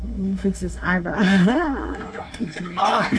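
A woman's excited, drawn-out vocalizing with chuckling, rising in pitch, over a low hum that stops about halfway through. Near the end, other voices join in, talking and laughing.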